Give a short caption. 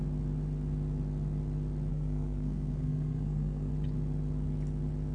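A steady low hum of several tones, unchanging throughout, with a few faint clicks.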